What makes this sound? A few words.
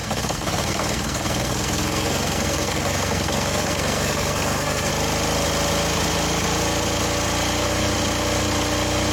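diesel generator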